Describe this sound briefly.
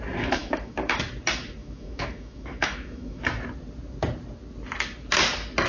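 Small metal parts of a dismantled GFCI outlet (screws, springs, brass contact strips) being picked up and set down on a tabletop.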